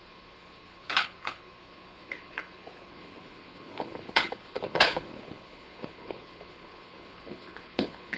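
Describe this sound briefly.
Hard plastic shapes clattering and knocking against a plastic shape-sorter cube.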